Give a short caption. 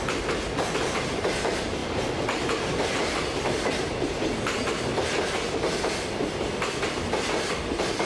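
Container freight train's flatcars rolling past at speed, a steady loud rumble with repeated clacks of the wheels over rail joints.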